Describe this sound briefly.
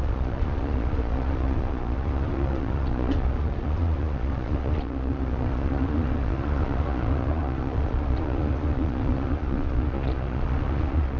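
Penang Hill funicular railway car climbing the track: a steady, low rumble of the car running on the rails with an even hum, and a few faint clicks.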